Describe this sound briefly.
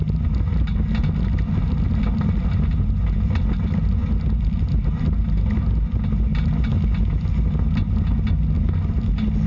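Four-cylinder dirt-track race car's engine running as the car drives, heard from inside the cockpit: a loud, steady low drone.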